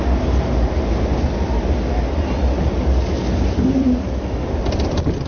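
Steady mechanical rumble and rattle of a log flume boat moving along the ride's track, heard from on board, with a few light clicks about four and a half seconds in.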